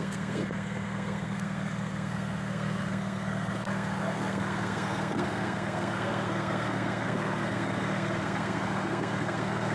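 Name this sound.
SUV engine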